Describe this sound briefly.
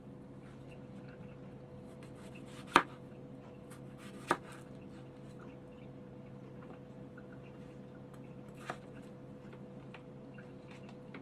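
Kitchen knife slicing through raw yellow potatoes and knocking down onto a cutting board.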